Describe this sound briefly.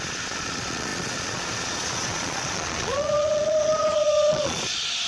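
Steady hiss of a zip-line trolley running fast along the steel cable, with wind rushing past the microphone.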